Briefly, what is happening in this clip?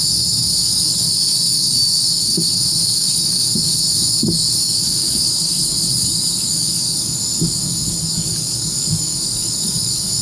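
Steady chorus of crickets and other night insects, singing in several high-pitched bands at once, with a few faint knocks standing out briefly.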